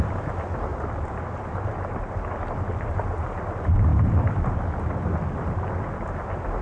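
Low rumbling film-trailer ambience like distant thunder, with a faint rain-like crackle over it; a deeper boom comes about three and a half seconds in, and the rumble swells again near the end.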